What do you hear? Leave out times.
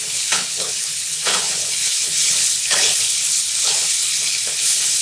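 Vegetables sizzling in a hot pan as they are stir-fried.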